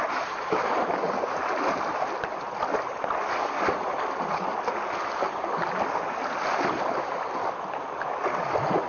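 A wooden pole beating and churning muddy creek water along an undercut bank, a continuous rough splashing. The water is being beaten to flush fish out of the bank holes toward a gillnet.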